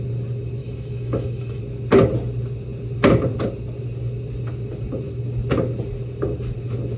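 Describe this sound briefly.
Irregular sharp knocks and clacks from making corn tortillas by hand, about nine in all.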